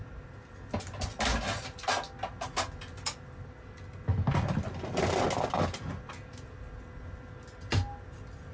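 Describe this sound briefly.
Scattered knocks, clicks and clatters of cooking gear being handled and set down on a plastic counter, as a slim cassette gas stove and a frying pan are put in place.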